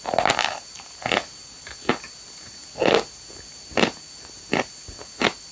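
Close-miked chewing of something crunchy, about eight crisp chews roughly one every three-quarters of a second, the first and the fourth the loudest.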